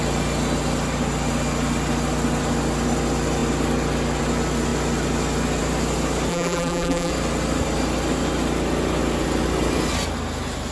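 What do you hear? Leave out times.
Norwood HD36 portable bandsaw mill: the engine runs steadily at a low speed.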